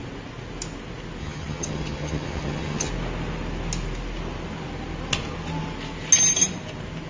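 Small metal parts of a Maktec MT958 angle grinder clicking and clinking as the gear housing and armature are handled and pulled apart, with a louder clatter of metal about six and a half seconds in.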